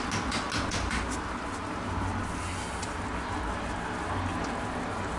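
Whole nutmeg rasped against a small grater, about five quick strokes a second, stopping about a second in; then a steady hiss of the pumpkin soup simmering in the pan.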